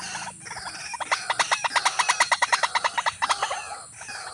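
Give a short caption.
White-breasted waterhens calling.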